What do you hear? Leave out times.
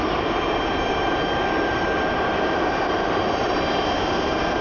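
Airbus A330-300's Rolls-Royce Trent 700 jet engines running as the airliner touches down and rolls out on the runway: a steady rumble with a whine of several steady high tones over it.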